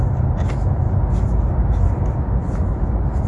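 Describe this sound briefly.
Screwdriver tightening the wire lug screws on a 100-amp two-pole main breaker: irregular small metallic clicks and scrapes as the screws are turned down, over a low rumble.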